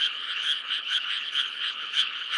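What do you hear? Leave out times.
A dense chorus of many frogs calling at once: a continuous fast chatter of overlapping croaks that keeps going steadily without a break.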